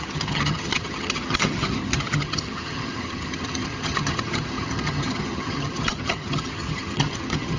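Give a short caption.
Small clicks, taps and rattles of hands handling the circuit boards, wiring and plastic case of a Seaward Europa Plus PAT tester during reassembly, over a steady low hum.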